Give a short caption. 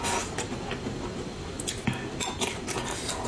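Chopsticks clicking and scraping against a glass bowl as rice is shoveled from it, in quick clusters of taps separated by short lulls.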